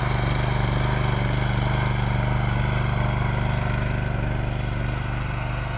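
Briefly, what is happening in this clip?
The small engine of a walk-behind tractor (power tiller) running steadily under load as it tills dry soil.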